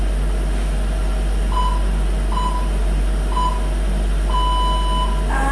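Workout interval timer counting down: three short beeps about a second apart, then one long beep of about a second at the same pitch, marking the end of an exercise interval. A steady low hum runs underneath.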